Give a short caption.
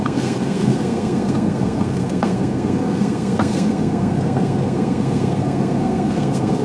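Inside the cab of a Toyota Hilux diesel pickup on the move: a steady low engine hum and road noise, with a few faint light clicks.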